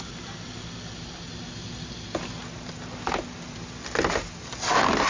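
Footsteps crunching in deep snow: a few scattered crunches, then a louder run of crunching near the end, over a steady low hum.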